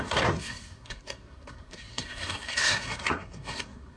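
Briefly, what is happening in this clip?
Paper rustling as the pages of an album photo book are handled and turned.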